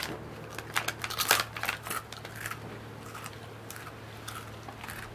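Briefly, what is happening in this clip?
Crunching and chewing of a crisp soy chip.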